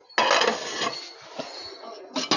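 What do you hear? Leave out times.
Clear plastic casserole container and its metal lid being handled and knocked together.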